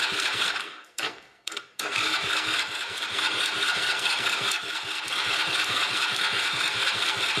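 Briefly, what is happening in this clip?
Tao Tao ATV's engine cranking on its electric starter in two long tries, with a short pause between them, and not catching. The choke is on and starter fluid has been sprayed in; the owner guesses a stuck carburetor float valve is letting no fuel into the float bowl.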